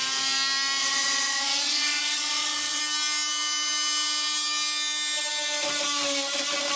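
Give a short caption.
Corded oscillating multi-tool running continuously with a steady whine as its blade cuts into the fiberglass engine hatch, the pitch sagging and recovering as the blade is pressed in and eased off.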